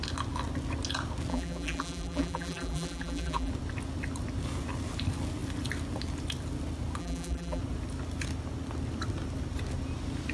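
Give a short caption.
Cloud bread, a baked whipped egg-white bread, being torn and squeezed apart by hand: faint, scattered crackles and soft crunches, with a few louder snaps here and there.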